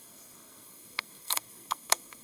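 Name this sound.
camera handling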